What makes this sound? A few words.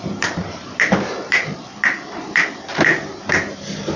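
toilet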